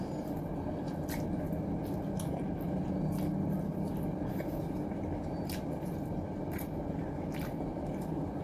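A person chewing a mouthful of fish close to the microphone: wet, squishy mouth sounds with scattered small clicks.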